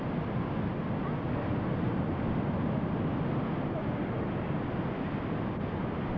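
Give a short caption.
Steady rushing noise of sea surf and wind at the beach, an even roar with no distinct events.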